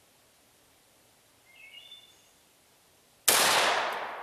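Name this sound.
shotgun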